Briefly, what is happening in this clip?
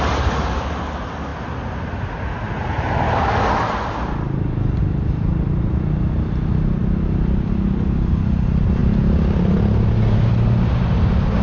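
Road traffic.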